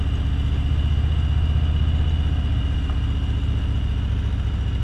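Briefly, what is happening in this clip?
Touring motorcycle's engine running steadily under way at an even road speed, a continuous low hum heard from the rider's seat, with a thin steady high tone above it.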